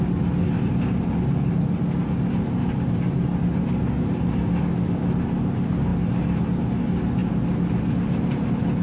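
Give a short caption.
Steady low mechanical drone of factory machinery.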